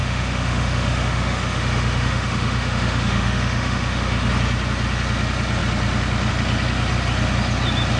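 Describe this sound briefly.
A Fiatagri 110-90 DT tractor's six-cylinder diesel engine running steadily.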